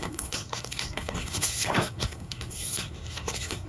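Clear plastic binder sleeve rustling and crinkling as a photocard is slid into its pocket, with many small irregular clicks and a sharper tap near the end.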